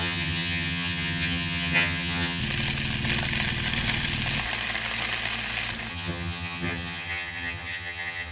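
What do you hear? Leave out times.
Turkey bacon strips frying in oil in a nonstick pan, sizzling steadily with many small crackling pops.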